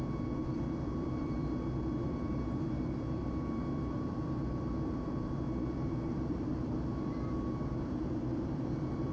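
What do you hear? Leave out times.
Steady cabin drone of a Boeing 737 MAX's CFM LEAP-1B engines during the climb after takeoff, heard from a window seat beside the engine, with a faint whine above the low rumble.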